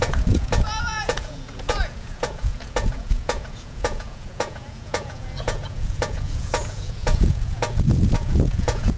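Murmur of spectators talking in the stands, louder near the start and end, with a steady sharp click about twice a second: a marching band's drum stick clicks keeping time as the band files into position.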